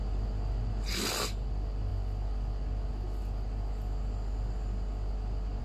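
A single short, sharp hissing burst about a second in, lasting about half a second, over a steady low hum.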